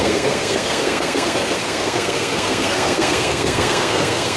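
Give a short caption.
Steady rushing noise of a tropical storm's heavy rain and wind, heard from under the fabric roof of a retractable-roof greenhouse.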